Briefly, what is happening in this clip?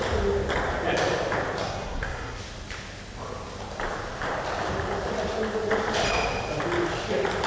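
Table tennis ball being struck by rubber paddles and bouncing on the table in rallies: sharp, irregular clicks, with voices in the hall behind.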